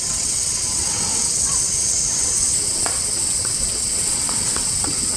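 A steady, high-pitched chorus of insects buzzing, thinning slightly about two and a half seconds in, with a few faint scattered clicks.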